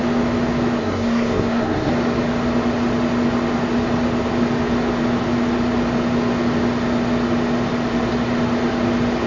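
Steady hiss and a constant low hum, with no distinct sounds: room tone.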